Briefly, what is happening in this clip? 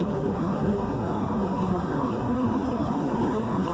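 Scania R440's straight-six diesel engine running steadily as the unladen truck rolls slowly, heard from inside the cab.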